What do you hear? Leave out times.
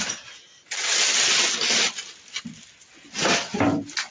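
Plastic oven bag and aluminium foil crinkling and rustling in irregular bursts as they are torn open and pulled back from a roast chicken.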